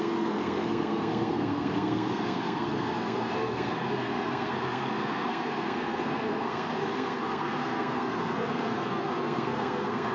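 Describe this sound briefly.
Several V8 Thunder Stock race car engines running hard together, a loud continuous sound with the engine notes rising and falling slightly.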